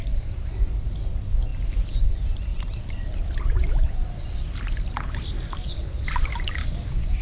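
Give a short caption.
Outdoor ambience of faint trickling and sloshing floodwater over a steady low noise on the microphone, with a few small ticks.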